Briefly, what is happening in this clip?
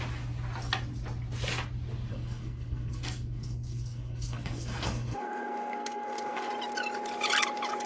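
Steady low electrical hum with soft rustling and small clicks of handling as the EKG equipment is readied.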